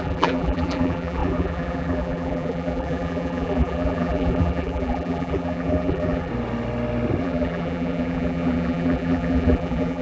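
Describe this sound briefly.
Takeuchi TB28FR mini excavator running steadily while it works.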